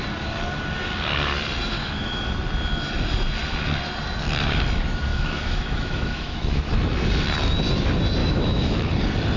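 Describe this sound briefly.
Large-scale radio-controlled Bell 206 JetRanger model helicopter flying overhead: a thin, high whine over the sound of its rotors, half buried under heavy wind buffeting on the microphone.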